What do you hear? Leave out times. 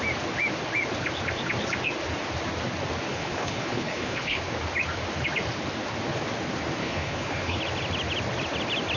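Steady rain falling, with birds chirping in short bursts over it throughout.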